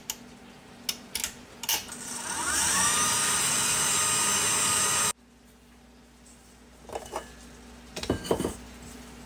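KitchenAid tilt-head stand mixer with a flat beater mixing sourdough discard, water and flour into a shaggy dough. After a few clicks, the motor whines up in pitch and runs steadily for about three seconds, then stops abruptly. A few knocks and rustles follow near the end.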